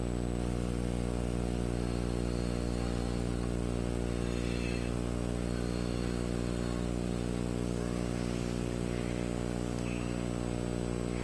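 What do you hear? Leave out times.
A steady low hum with many even overtones, unchanging throughout, with a thin high whine above it.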